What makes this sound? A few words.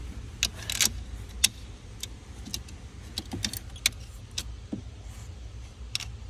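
ratchet wrench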